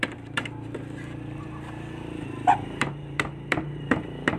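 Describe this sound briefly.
Sharp wooden knocks of a hand tool striking and prying at the slats of a wooden crate lid to open it.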